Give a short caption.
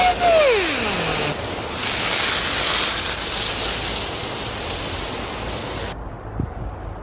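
Water-driven 3D-printed bearing cleaner whining as a jet from a garden hose nozzle spins it and its greased bearings, over the hiss of the spray.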